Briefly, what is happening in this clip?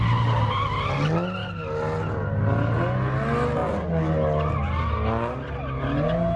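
A car doing donuts.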